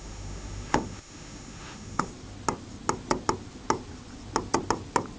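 Pen tapping and clicking on an interactive whiteboard's touchscreen while writing: a dozen or so short sharp ticks, few at first and coming closer together in the second half.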